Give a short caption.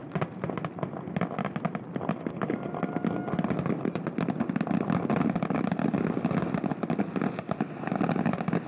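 Fireworks display.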